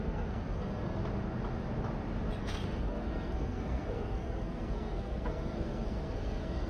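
Steady rumble of street traffic and vehicle engines on a busy city street, with a brief sharp clank about two and a half seconds in.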